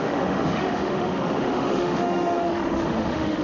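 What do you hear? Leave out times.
Oslo SL95 low-floor tram passing close by: steady rumble of steel wheels on the rails, with electric drive whine gliding slowly down in pitch.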